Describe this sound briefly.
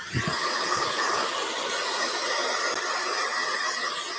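Handheld hair dryer starting up and blowing air over a raccoon pelt to dry the fur.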